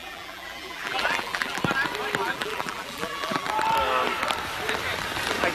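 Game sound from a college football broadcast: faint voices with scattered sharp clicks and knocks, starting about a second in and growing louder toward the end.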